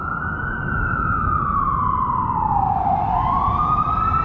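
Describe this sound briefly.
An emergency vehicle's siren sounding a slow wail.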